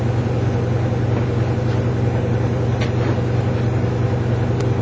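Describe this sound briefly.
A steady low background hum at an even level, with a few faint taps.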